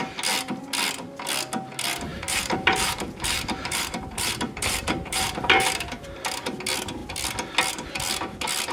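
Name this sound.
ratchet wrench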